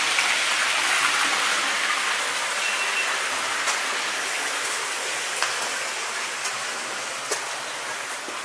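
Rushing water of an underground river, a steady hiss that slowly fades, with a few sharp clicks in the second half.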